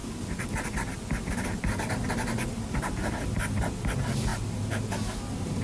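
Stylus writing on a tablet screen: faint, quick taps and scratches as words are handwritten.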